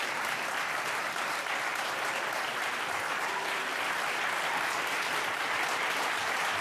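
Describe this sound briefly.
Audience applause in an auditorium, a steady, continuous clapping for the whole stretch as the performers take their bows at the close of the concert.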